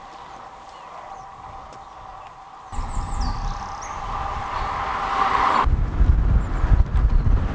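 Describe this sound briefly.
Time-trial bicycle setting off: sharp clicks and ticks from the bike as the rider clips into the pedals and pulls away.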